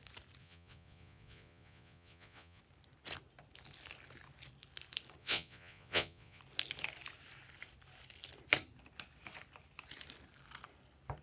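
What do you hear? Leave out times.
Glossy clear slime full of foam beads, sequins and glitter being squished, stretched and folded by hand, giving irregular sticky crackles and sharp pops.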